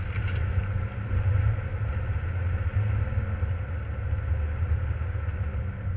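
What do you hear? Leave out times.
Jeep driving on a snowy dirt trail.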